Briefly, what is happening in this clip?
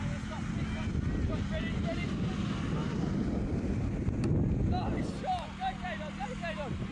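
Wind rumbling steadily on the microphone, with children and adults shouting and calling in the background throughout.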